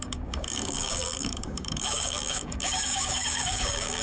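Conventional fishing reel's drag buzzing steadily as a big fish pulls line off, with a few brief pauses.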